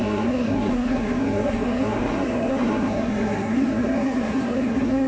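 Crane machinery running with a steady droning hum over a low rumble as it hoists a steel plate on wire slings.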